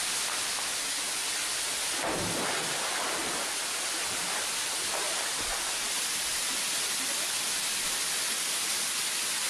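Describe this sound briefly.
Waterfall pouring into a rock pool: a steady rush of falling water with a few louder swells.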